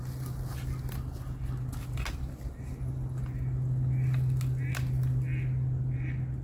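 Long-handled loppers snipping through dry brush branches, two sharp cuts about two and a half seconds apart. In the second half, mallard ducks quack in a short run of evenly spaced calls.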